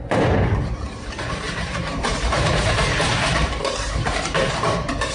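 A sharp knock, then from about two seconds in a wire whisk beating thick aioli in a stainless steel bowl: quick, rhythmic scraping and clinking of metal on metal.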